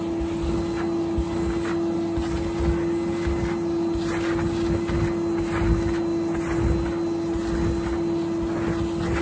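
Henry canister vacuum cleaner running steadily with a constant motor whine, its floor tool pushed back and forth over a pile rug, which gives short irregular swishes on top of the whine.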